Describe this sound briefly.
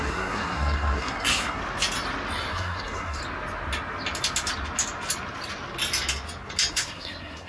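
Scattered sharp metal clicks and taps from steel air-conditioner wall brackets being adjusted and their bolts tightened, over a low rumble.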